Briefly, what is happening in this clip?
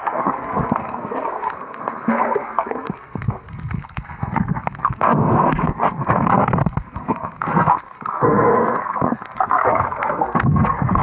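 Muffled rush and swish of water around an Insta360 GO 3 action camera held underwater, rising and falling irregularly and dull, with little above the low-middle range.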